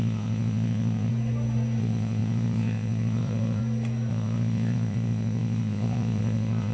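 A steady low hum of two tones throughout, with faint handling sounds of towels and hands on the pressure cooker as its lid is twisted tight.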